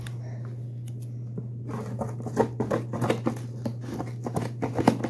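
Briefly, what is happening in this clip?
Plastic mailing bag and plastic wrapping crinkling and rustling as they are handled and opened, with irregular crackles and one sharp knock late on, over a steady low hum.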